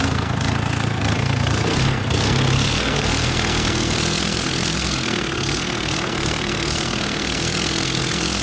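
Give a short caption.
Small tiller-steered boat engine running under way.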